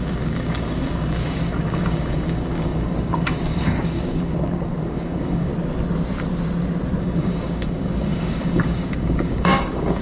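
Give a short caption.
Water boiling in a pot: a steady bubbling hiss over a low steady hum, with a few sharp knocks or clinks of cookware.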